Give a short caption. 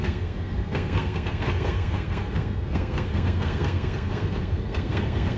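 Freight train cars (tank cars and covered hoppers) rolling past mid-train: a steady rumble of steel wheels on rail with scattered clacks as wheels cross rail joints.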